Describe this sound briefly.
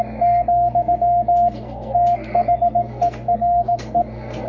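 Morse code from the W1AW code-practice transmission, received on 80 metres through a Yaesu FTdx10 transceiver: a single steady beep keyed into dots and dashes over constant band hiss and hum.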